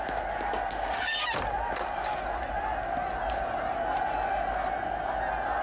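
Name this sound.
tone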